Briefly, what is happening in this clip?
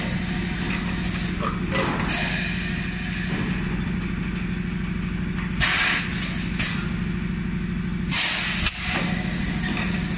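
Semi-automatic PET bottle blow-moulding machine running with a steady low hum.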